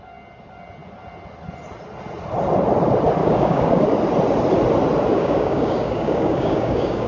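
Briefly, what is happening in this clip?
Keihan Electric Railway train running past the platform.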